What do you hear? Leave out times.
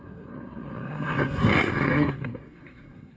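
Two Dakar rally cars pass at speed on a gravel track.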